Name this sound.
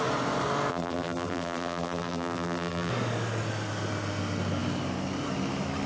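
motorcycle engine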